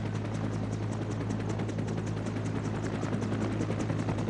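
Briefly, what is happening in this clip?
Bell AH-1 Cobra helicopter running on the ground at flight rotor speed: a steady rotor chop from its two-blade main rotor over a high, thin turbine whine.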